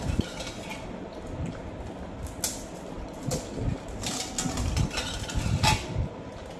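Scattered short clinks and knocks of hands and a spoon against steel pots, several clicks a second or two apart, with low mouth sounds of two people chewing pani puri.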